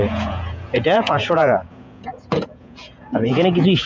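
Small handheld electric air blower's motor whirring, then running down and fading out within about the first second, with a man talking over it. A single click about two and a half seconds in.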